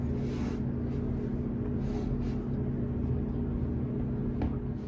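A spoon pressing and scraping a crumbly cookie-and-chocolate no-bake cake base into a metal cake pan, soft scratchy strokes over a steady low hum, with one sharp click near the end.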